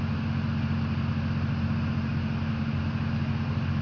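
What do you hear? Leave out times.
Idling delivery truck.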